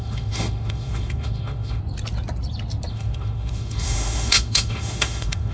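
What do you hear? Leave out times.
People slurping ramen noodles.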